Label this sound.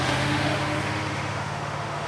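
car engine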